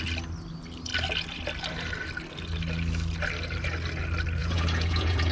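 Tap water being poured into the drained coolant expansion tank of a Peugeot 407 2.0 HDi, pouring and trickling through to flush the cooling system. A steady low hum runs underneath.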